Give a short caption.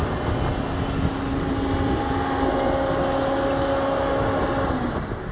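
John Deere self-propelled crop sprayer's diesel engine running as the machine drives across the field.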